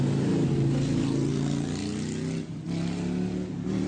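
A car engine accelerating past on the road, with a steady engine note that is loudest in the first two seconds and then fades with a slight drop in pitch.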